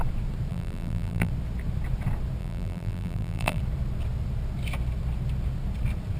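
Vehicle driving over rough ground: a steady low rumble with a few sharp clicks and knocks, the strongest about halfway through.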